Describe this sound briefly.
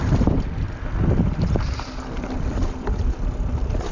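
Mountain bike rolling fast over a gravel trail: tyres crunching over loose stones, with the bike knocking and rattling over bumps, and wind buffeting the microphone.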